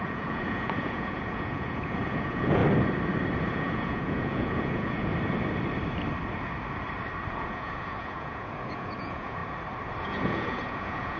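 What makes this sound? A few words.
wind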